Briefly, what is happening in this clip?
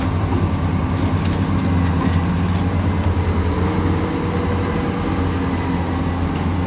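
Excavator's diesel engine running steadily through its work cycle.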